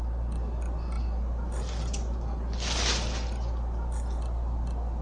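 Small wires of an ethernet cable being handled and straightened by hand, with faint scattered clicks and one short scraping rustle about two and a half seconds in, over a steady low hum.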